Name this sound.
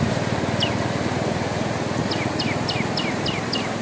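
stream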